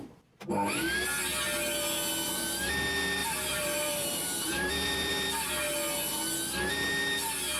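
Table saw ripping a thick pine board, the blade running under load through the cut. It starts abruptly about half a second in, and its pitch dips and recovers about every two seconds.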